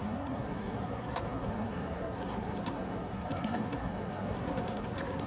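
Steady rumble of car cabin noise, with a sharp click about a second in and scattered faint ticks.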